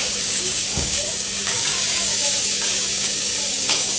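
Sliced pork sizzling steadily on a tabletop electric grill, with a few light clicks of metal tongs against the grill tray.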